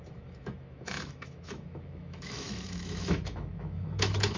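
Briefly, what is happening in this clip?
1940 Royal KMM manual desktop typewriter. Scattered clicks come first as a sheet of paper is wound in around the platen.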